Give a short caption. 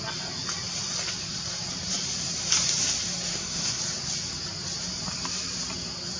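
Outdoor ambience of a steady, high-pitched insect drone, with a few faint scattered clicks over a low background rumble.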